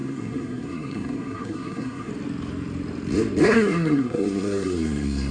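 Motorcycle engine running steadily at low revs, then a quick blip of the throttle about three seconds in, followed by a slower fall and rise in engine pitch over the last two seconds.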